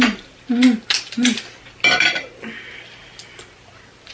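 Three short hummed sounds from someone eating, each falling in pitch, then a brief sharp crack about two seconds in as snow crab legs are cracked and peeled.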